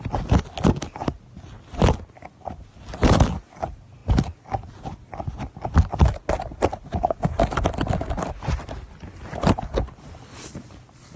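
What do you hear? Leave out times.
Irregular knocks and scraping rubs of a shark hand puppet bumping against and rubbing over the phone's microphone.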